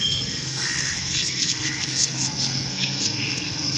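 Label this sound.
birds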